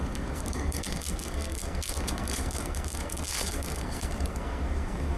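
Plastic-foil trading-card pack being crinkled and torn open by hand: a run of crackling, with the loudest tear about three seconds in.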